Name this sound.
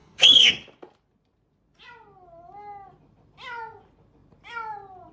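cat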